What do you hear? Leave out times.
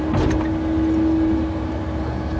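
Timber truck's hydraulic loader crane working a load of birch logs: a steady hydraulic whine.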